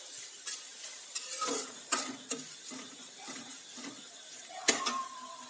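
Steel ladle scraping and clinking against an aluminium kadai as onions and green chillies are stirred, over a faint sizzle of frying. About four and a half seconds in, a sharp clink as the ladle is set down against the pan, which rings briefly.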